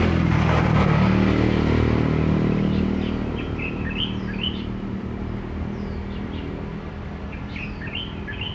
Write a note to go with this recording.
Small village, Birdsong, Traffic Sound, Very hot weather, Zoom H2n MS + XY